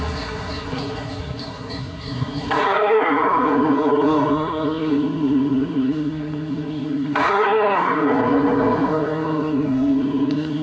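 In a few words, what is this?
church bell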